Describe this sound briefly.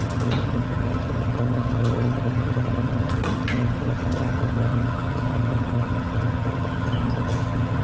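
Electric glass-top cooker, just switched on under a wok, giving a steady low electrical hum with its cooling fan running.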